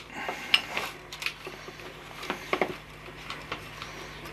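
Steel bar rolling thin plasticard strips on a cutting mat, giving scattered light clicks and taps, mostly in the first second and a half and again about halfway through, then quieter.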